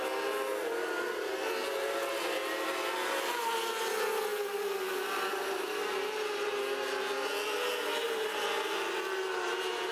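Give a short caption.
A field of mini sprint cars racing on a dirt oval.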